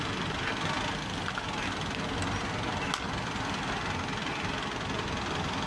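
Steady vehicle engine and road noise, with a few brief sharp clicks. The sharpest click comes about three seconds in.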